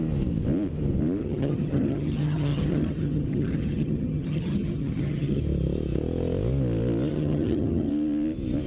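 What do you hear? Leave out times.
Motocross bike engine revving hard on a dirt track, its pitch rising and falling over and over as the rider opens and shuts the throttle and shifts through the gears, heard from the rider's helmet.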